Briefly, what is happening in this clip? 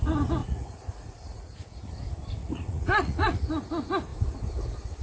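Short, pitched animal calls in quick runs of five or six.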